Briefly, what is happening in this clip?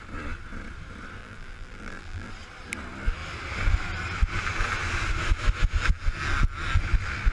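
KTM 200 EXC's two-stroke single-cylinder engine being ridden hard, the revs rising and falling through throttle and gear changes, with wind rumble on the on-board microphone.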